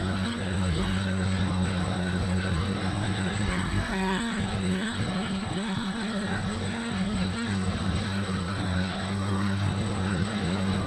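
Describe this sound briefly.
Quadcopter motors and propellers whirring steadily, heard close up from the drone's own onboard camera.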